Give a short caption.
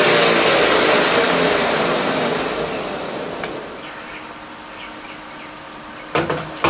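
Large-scale model train locomotive's motor and gearing whirring and winding down as the throttle is turned down.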